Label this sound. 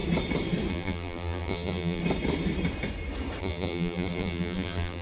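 freight train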